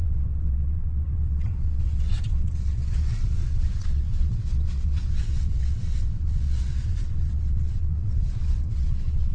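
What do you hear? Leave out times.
Truck idling, heard inside the cab as a steady low rumble.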